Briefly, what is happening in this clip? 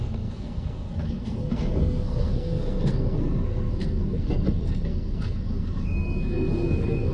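Interior rumble of a moving bus: a steady low running noise with scattered rattles and clicks.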